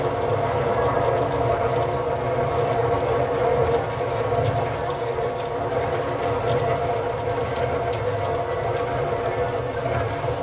Timuran Express from Johor Bharu and Jeranut
(zoom H2, contact mic)
Johor, Malaysia